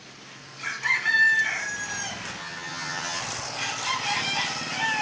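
A rooster crowing: one long call starting about a second in, the loudest sound, with shorter calls again near the end. A steady low engine hum runs underneath.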